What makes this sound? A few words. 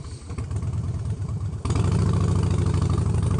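motorcycle engine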